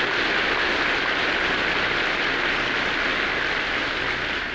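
Large audience applauding steadily, the clapping dying down near the end.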